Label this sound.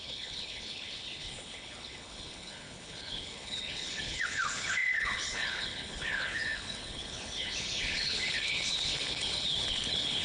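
birds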